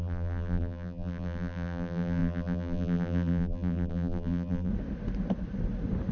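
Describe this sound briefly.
Steady wind rush on the microphone of a camera riding on a road bike at about 25 to 30 mph.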